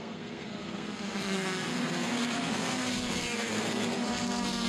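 Engines of several compact touring race cars running at speed around a short oval as the pack comes past, getting louder toward the middle and easing slightly near the end.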